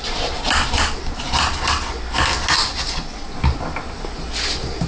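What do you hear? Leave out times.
Knife dicing a carrot on a stone cutting board: an irregular run of sharp taps as the blade strikes the stone.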